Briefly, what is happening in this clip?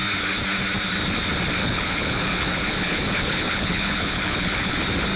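Quadcopter's four brushless motors and propellers running steadily in a hover, picked up loud and close by the onboard keychain camera's microphone: an even high whine with a low buzz beneath.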